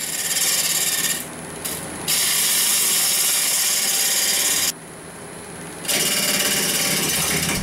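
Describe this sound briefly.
Lathe gouge cutting into a spinning, long-dried Osage orange log, a loud hissing, shearing noise from the roughing cut.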